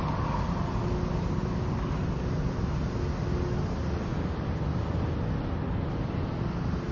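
Steady rumble of road traffic, with no single vehicle standing out.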